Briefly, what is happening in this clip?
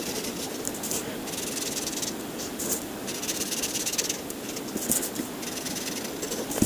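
Faber-Castell whiteboard marker scribbling on paper as it fills in shapes: irregular bursts of scratchy hiss from quick back-and-forth strokes, with a couple of light knocks of the tip against the paper.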